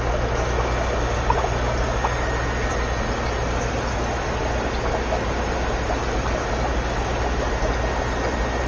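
Steady aquarium water noise: filters trickling and bubbling over a low steady hum.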